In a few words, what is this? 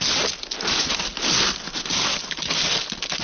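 crunching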